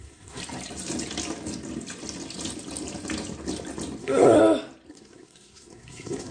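Tap running into a stainless steel sink, the stream splashing as hands are rinsed under it. A short, loud pitched squeal about four seconds in.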